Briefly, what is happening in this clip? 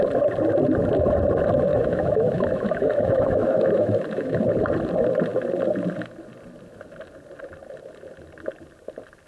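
A scuba diver's exhaled breath bubbling out of the regulator, heard underwater.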